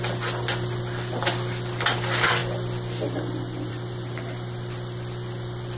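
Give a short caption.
Hymnal pages being leafed through.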